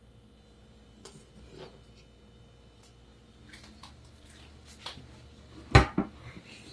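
Scattered light taps and clicks, then about five and a half seconds in one sharp metallic clank as an aluminium tube pan holding a baked chiffon cake is set down on a wire cooling rack. A few softer knocks follow.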